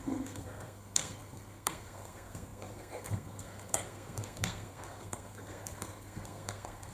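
Scattered sharp clicks and taps with a couple of soft thumps near the middle: metal folding chairs clacking as they are swung, and feet on a stage floor. A low steady hum lies underneath.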